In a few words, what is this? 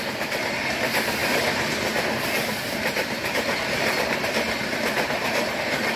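train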